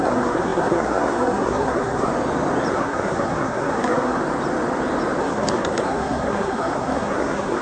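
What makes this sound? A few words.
background noise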